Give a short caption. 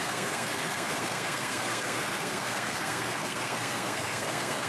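Steady, gentle rainfall with dense raindrop patter.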